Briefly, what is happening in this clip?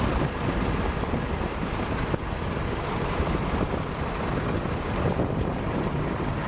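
Case 4-390 four-cylinder diesel engine of a 1989 Case 480E backhoe loader running steadily while the backhoe hydraulics lower the stabilizer legs and swing out the boom and bucket.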